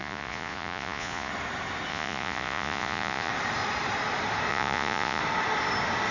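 Steady rushing noise of an approaching vehicle, growing gradually louder, with a faint steady tone in it.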